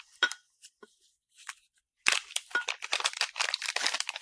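Small clear zip-lock plastic bag crinkling as it is pulled open and handled: a few scattered crackles, then dense crinkling from about two seconds in.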